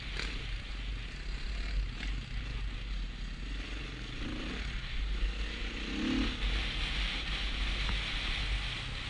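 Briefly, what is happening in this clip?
Dirt bike engine running under way on a dirt trail, heard from the rider's helmet camera, with a heavy rumble of wind on the microphone. The revs rise briefly a few times as the throttle is opened.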